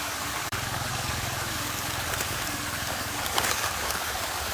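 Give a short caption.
Steady rushing, gurgling water of a whirlpool.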